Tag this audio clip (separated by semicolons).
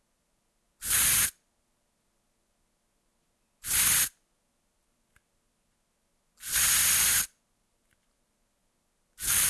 hiss; deodorant; steam; aerosol; perfume; air-freshener